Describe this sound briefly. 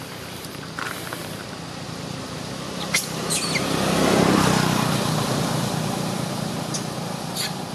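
A motor vehicle passing on a nearby road.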